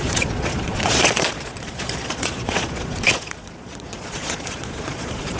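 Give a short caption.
Dry leaf litter rustling and crackling as hands work in it on the forest floor, in short scattered bursts, with a few sharp clicks from small sticks being handled.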